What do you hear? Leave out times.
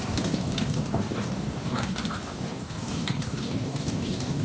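Thunder rumbling over steady rain.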